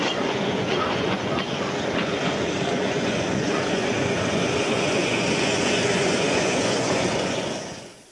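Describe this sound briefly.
Train in motion, heard from the roof of a carriage: steady rolling and clattering noise of the wagons on the rails.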